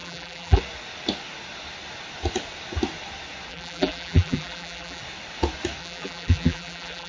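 Computer mouse and keyboard clicking over a quiet background: about a dozen short, sharp clicks at irregular intervals, some in quick pairs.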